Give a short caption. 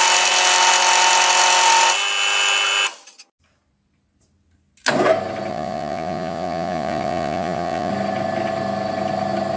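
Milling machine cutting a metal block with an end mill: a steady high tone from the running spindle.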